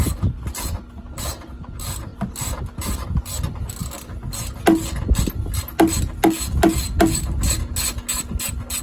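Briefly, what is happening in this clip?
Hand ratchet wrench clicking in runs of rapid strokes as bolts are worked loose on the engine.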